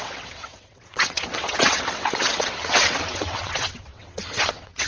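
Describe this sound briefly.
Hands scooping and churning wet gravel and muck in shallow river water.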